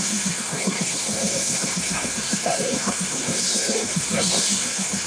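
Compressed-air gravity-feed paint spray gun hissing steadily as it sprays paint onto a car body, with a rapid low pulsing underneath.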